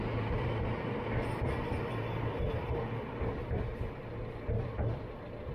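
Freight wagons loaded with crushed stone rolling past: a steady rumble with sharp knocks as the wheels cross rail joints, some in quick pairs. It fades as the last wagon goes by.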